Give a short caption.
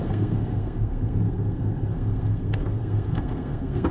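Small boat's motor running slowly with a low pulsing hum as the boat is moved, over wind and water noise.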